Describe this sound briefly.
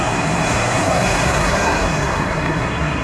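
Gulls calling.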